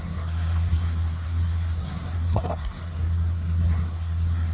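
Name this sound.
outdoor ambience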